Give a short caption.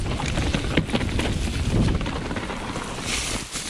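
Specialized Enduro 29 mountain bike descending a leaf-covered dirt trail at speed: wind rumbles on the microphone while the tyres roll over dirt and dry leaves and the bike rattles with many small clicks.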